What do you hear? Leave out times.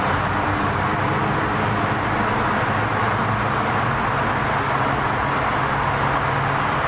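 Car engines running amid steady traffic noise, with engine tones shifting in pitch as vehicles idle and pass.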